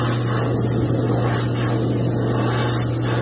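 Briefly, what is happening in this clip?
Dyson Airblade V hand dryer running, a steady rush of air with a low hum underneath and a strong high hiss.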